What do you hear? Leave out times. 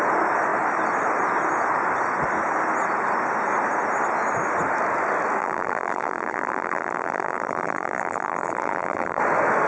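Distant jet airliner engines running, a steady even rush of noise with no rise or fall.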